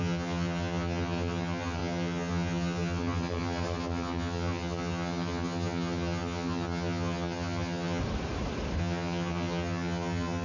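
Turbulent water rushing through the outflow below a dam, a steady, loud noise.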